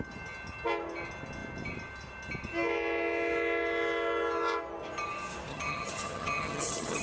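Coaster commuter train's horn, sounded from the leading cab car as it nears a grade crossing: a short blast about half a second in, then a long blast of about two seconds, closing the crossing signal. The train then passes close by, its cars rumbling and clattering over the rails.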